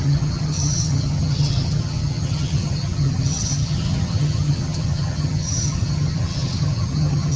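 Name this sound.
insect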